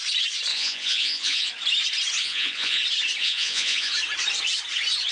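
A flock of budgerigars chattering continuously, many birds calling over one another in quick high notes.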